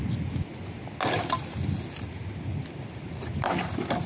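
Axe chopping firewood: two sharp strikes into a dry log, about two and a half seconds apart.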